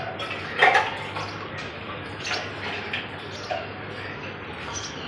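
House sparrow nestlings giving short begging cheeps, scattered a handful of times, the loudest about a second in, over a low steady hum.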